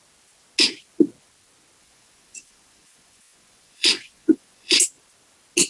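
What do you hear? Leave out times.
Computer mouse clicks: several sharp clicks, mostly in pairs, with silence between them.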